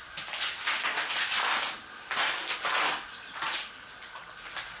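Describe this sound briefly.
Irregular footsteps and scuffs on a sandy stone floor, a few louder scrapes among them.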